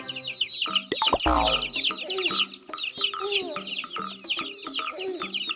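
Chicks peeping over and over, many short high-pitched falling peeps a second, with a few lower calls mixed in. A couple of sharp knocks sound about a second in.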